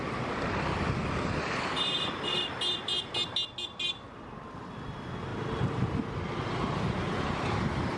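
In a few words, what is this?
road traffic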